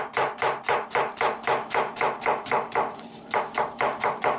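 Kitchen knife dicing an onion on a plastic cutting board: quick, evenly spaced chops at about four a second, with a brief pause about three seconds in.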